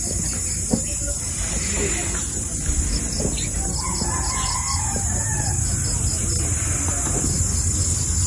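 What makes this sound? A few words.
bird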